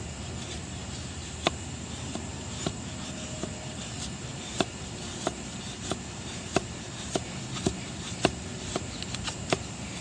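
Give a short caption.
Knife blade shaving thin curls off a split wooden stick to make a feather stick.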